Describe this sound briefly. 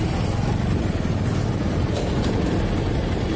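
Motorcycle riding through town traffic: a steady low rumble of engine and road noise.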